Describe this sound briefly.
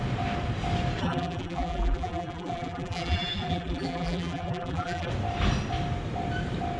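Japanese level-crossing warning bell ringing steadily, its 'kan-kan' ding repeating evenly, over the continuous rumble of a long freight train of container wagons passing.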